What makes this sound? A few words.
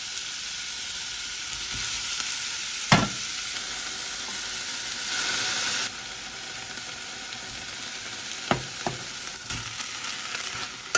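frying food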